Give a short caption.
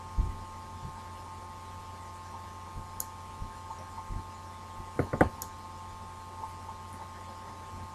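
Scattered faint computer mouse clicks and a few soft low thumps over a steady electrical hum.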